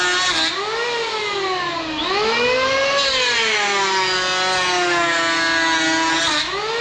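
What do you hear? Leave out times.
Powerhouse PHM-1900BX 700-watt electric hand planer planing palochina pine.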